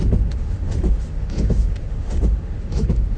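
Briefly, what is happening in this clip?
A car engine accelerating.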